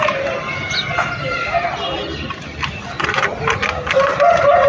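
Sharp plastic clicks and taps from a toy car being handled and turned in the hands, a cluster of them past the middle. Bird calls sound throughout and grow louder near the end.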